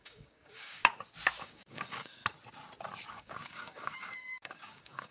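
Knife chopping ginger and garlic on a wooden board: sharp, irregular knocks of the blade on the wood.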